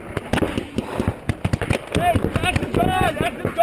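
Paintball markers firing: an irregular scatter of sharp pops, several a second at times. Players shouting across the field from about halfway through.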